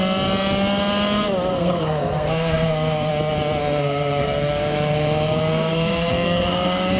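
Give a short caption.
Yamaha KT100 two-stroke kart engine at race speed, heard from on board the kart.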